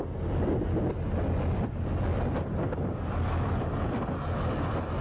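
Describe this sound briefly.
Container crane machinery running: a loud low rumble with rapid clanking and knocking as the spreader lifts a shipping container.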